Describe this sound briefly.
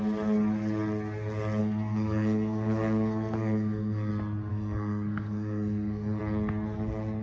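Engine and propeller of an aerobatic radio-control airplane in flight.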